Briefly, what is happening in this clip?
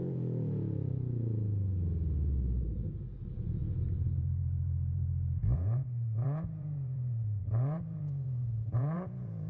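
A Subaru BRZ's flat-four, through a Greddy Evolution GT exhaust, falls back from a rev and settles to idle.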